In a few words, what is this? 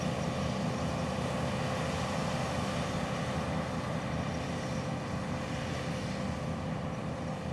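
combine harvester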